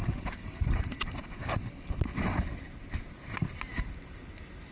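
About half a dozen sharp knocks and bumps at irregular intervals, the loudest about two seconds in, over a low rumble.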